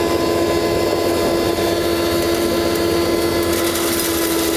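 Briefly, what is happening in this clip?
Belt-driven grain grinder (atta chakki) running with a steady hum while maize kernels are fed in and ground.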